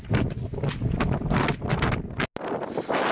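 Footsteps crunching and clattering on loose rock and scree, irregular knocks of boots and stones, over the rumble of wind on the microphone. About three-quarters of the way through the sound cuts out for an instant and gives way to a steadier wind hiss.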